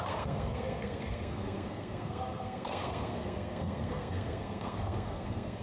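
Badminton rackets striking the shuttlecock during a rally, two sharp hits: one right at the start and another about three seconds in.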